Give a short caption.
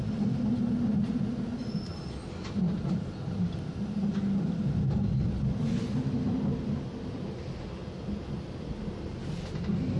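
Inside a GYSEV Ventus train running on rails.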